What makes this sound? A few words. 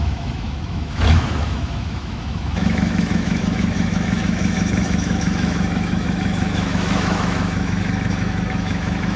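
boat engine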